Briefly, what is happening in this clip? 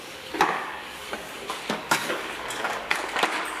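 Hand rummaging through a plastic toolbox: hand tools clattering and knocking against each other and the plastic case in irregular sharp knocks, a few louder than the rest.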